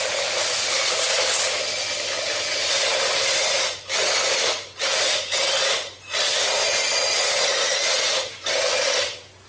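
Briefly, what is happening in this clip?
Two 12 V 555 reduction-gear DC motors driving a metal RC tank along its motorcycle-chain tracks under remote control. They run in stretches that stop and restart many times.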